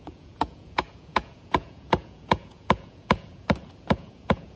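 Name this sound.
hammer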